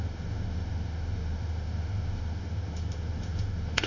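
Computer mouse clicks: a few faint light clicks about three seconds in, then one sharper click near the end that opens a browser menu, over a steady low hum.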